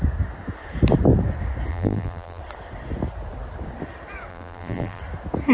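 A bird's short, harsh, caw-like calls, several in a cluster about a second in, with a faint chirp later, over a steady low rumble.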